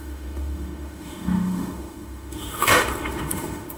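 Stainless steel idli plate knocking once against metal, a single sharp clink with a brief ring about three seconds in, amid quiet handling noise.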